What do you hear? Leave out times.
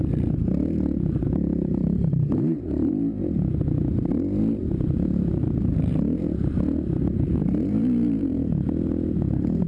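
Dirt bike engine under way over sand, revving up and down continuously as the throttle opens and closes.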